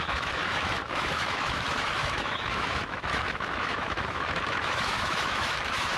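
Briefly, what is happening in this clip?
Steady rush of wind over the microphone, mixed with the road and engine noise of cars and motorcycles, recorded from a moving vehicle in traffic.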